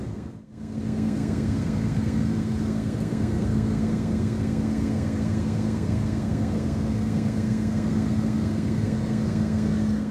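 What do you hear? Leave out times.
Steady engine and airflow noise inside an airliner cabin, with a steady low hum.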